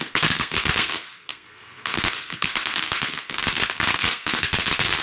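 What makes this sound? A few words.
firework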